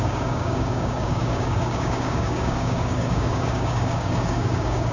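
Graphite pencil scratching softly on sketchbook paper, shading in small circular strokes, over a low steady hum.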